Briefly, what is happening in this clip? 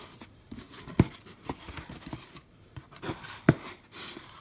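Plastic packing wrap crinkling and rustling as it is handled and pulled out of a cardboard box, with a few sharp knocks in between.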